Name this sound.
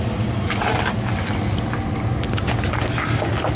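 handling noise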